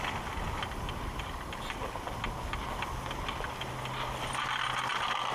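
Skis running on the packed snow track of a 1967 Städeli (WSO) platter surface lift, with scattered light clicks. About four and a half seconds in, a loud rapid clatter lasts just over a second as the haul rope and platter hanger run over a support tower's roller train, over a low steady hum.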